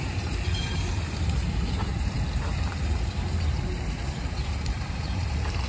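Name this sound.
tram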